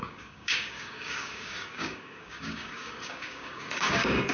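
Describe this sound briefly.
Scattered knocks and clicks of movement in a small room.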